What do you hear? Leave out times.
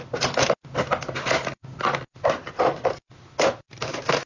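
Plastic bottles, small boxes and aerosol cans being set down and repositioned in clear plastic organizer bins: an irregular run of light clacks, taps and knocks, with three longer scuffing stretches as items or a bin slide against plastic and shelf.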